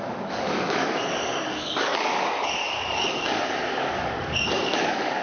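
Squash being played: sharp knocks of the ball off racket, walls and floor, several times over, with short high squeaks of court shoes on the wooden floor.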